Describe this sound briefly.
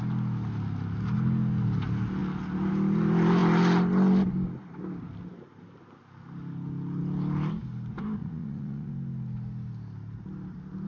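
Subaru Impreza rally car's flat-four engine being driven hard, its pitch climbing and dropping again and again as the driver accelerates, lifts and shifts through the course.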